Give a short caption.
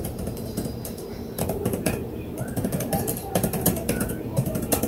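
Typing on a computer keyboard.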